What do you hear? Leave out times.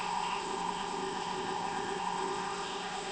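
RC model airboat's .61-size engine and air propeller running at high revs with a high-pitched whine.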